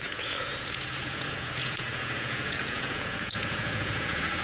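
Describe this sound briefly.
Fingers squishing rice and chicken curry gravy together on a steel plate, wet and soft, with scattered small clicks.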